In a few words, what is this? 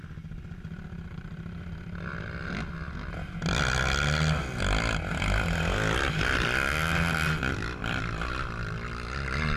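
ATV engine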